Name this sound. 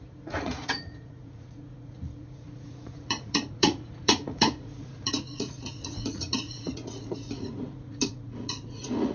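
whisk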